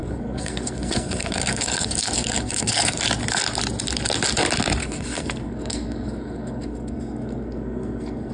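A Topps Heritage card pack's wrapper being torn open and crinkled, a crackly rustle with many sharp ticks lasting about five seconds. It stops about five seconds in, leaving only faint handling of the cards.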